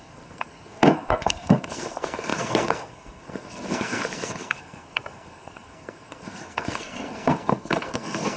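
A cardboard product box with a clear plastic window being handled and turned over on a wooden table: a few sharp knocks and taps about half a second in and again near the end, between stretches of rustling and scraping packaging.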